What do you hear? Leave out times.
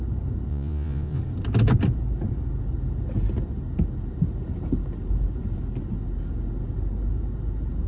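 Stationary car idling, heard from inside the cabin as a steady low rumble.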